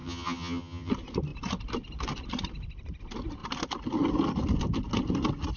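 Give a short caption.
Pond water sloshing and splashing, with many small irregular splashes over a low rumble.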